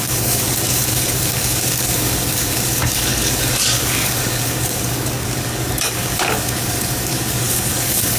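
Rice and black beans sizzling as they fry in a metal skillet over a gas burner, over a steady low hum. A metal spoon clinks and scrapes against the pan about five times as the rice is stirred.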